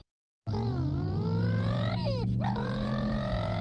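A cat yowling: one long, loud, unbroken cry whose pitch wavers down and back up, starting just after a brief silence.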